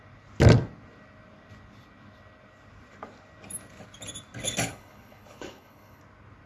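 One sharp knock about half a second in, then a cluster of small clicks and rustles: a hand handling a small wired circuit board and its loose hookup wires.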